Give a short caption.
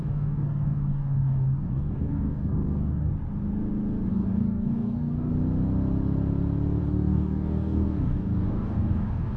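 Dodge Challenger R/T's 5.7-litre Hemi V8 heard from inside the cabin, running steadily under way.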